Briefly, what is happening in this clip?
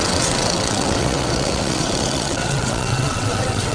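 Outdoor street ambience of passing traffic and indistinct crowd voices.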